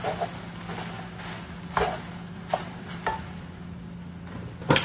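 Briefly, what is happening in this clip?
Wooden spatulas stirring and tossing fried rice with cabbage in a stainless steel pan, with irregular scrapes and knocks against the pan over a light sizzle.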